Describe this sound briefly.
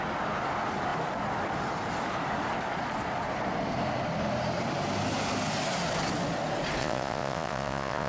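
Buses driving past and pulling away: the engines run with tyre noise, and there is a hiss of air brakes.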